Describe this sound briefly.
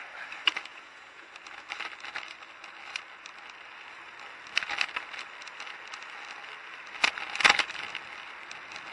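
Ride noise from a bike-mounted camera: a steady hiss of wind and street.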